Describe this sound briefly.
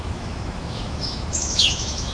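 Birds chirping.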